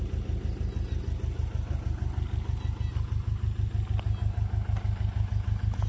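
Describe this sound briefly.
Airman PDR 90S portable air compressor's three-cylinder diesel engine running steadily with an even low throb.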